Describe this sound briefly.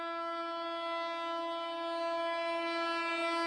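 WAP-7 electric locomotive's horn: one long blast broken by two short gaps, growing louder as the train approaches.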